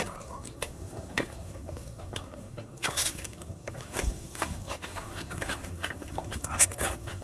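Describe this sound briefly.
Close-up eating sounds: a person chewing mouthfuls of rumali roti dipped in curry and tearing the roti by hand on the plate. Sharp mouth smacks and clicks come now and then.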